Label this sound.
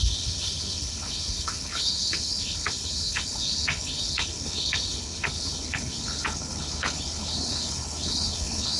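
cicada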